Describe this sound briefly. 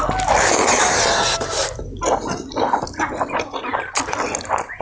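Close-up eating sounds: wet chewing and lip-smacking of pork trotter and rice eaten by hand, with fingers squishing rice in chilli gravy.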